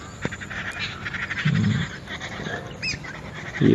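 Birds calling faintly: a few short high chirps that hook downward, one at the start and another about three seconds in, with a faint quick chatter between them. A short low murmur about two seconds in.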